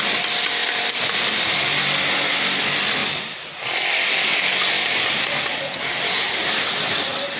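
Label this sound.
machinery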